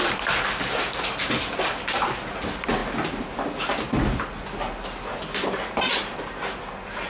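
A dog rummaging and playing among blankets and toys on a wooden floor: irregular scuffling, rustling and clicks, with one heavy thump about three and a half seconds in and a brief high-pitched sound a couple of seconds later.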